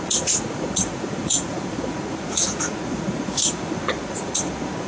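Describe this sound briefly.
Computer mouse clicking: about a dozen faint, short clicks at irregular intervals.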